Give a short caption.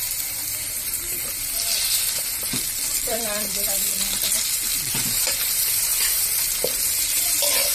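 Pork pieces and sliced onion sizzling in hot oil in a metal wok, with a metal ladle scraping and tapping the pan as it is stirred.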